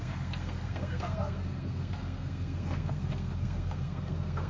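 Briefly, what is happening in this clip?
Excavator's diesel engine running steadily with an even low hum, a few short clicks and knocks over it.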